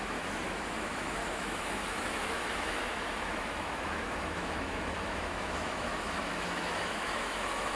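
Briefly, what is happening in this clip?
Class 166 Turbo diesel multiple unit running past along the platform.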